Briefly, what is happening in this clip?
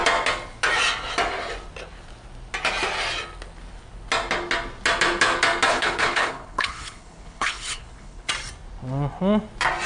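Two metal spatulas chopping and scraping on a steel flat-top griddle, breaking up scrambled eggs and chorizo in quick bursts of rapid clacks, with sizzling between them.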